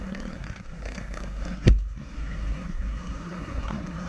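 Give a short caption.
Dirt bike running under way over a rutted dirt track, its engine and chassis rattling over bumps.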